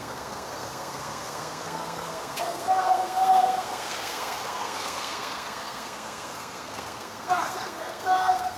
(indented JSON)
{
  "title": "COUCOU LES NAUFRAGES ! L'harrangueur d'Hermannplatz - L'harrangueur d'Hermannplatz",
  "date": "2012-02-12 20:00:00",
  "description": "COUCOU LES NAUFRAGES !\nCaptured by Oscar Inzo",
  "latitude": "52.49",
  "longitude": "13.42",
  "altitude": "42",
  "timezone": "Europe/Berlin"
}